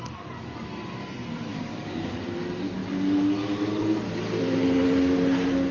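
A motor vehicle engine running and revving, growing louder and stepping up in pitch from about two seconds in, then easing off near the end.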